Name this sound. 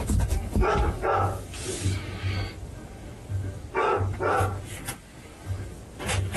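paintbrush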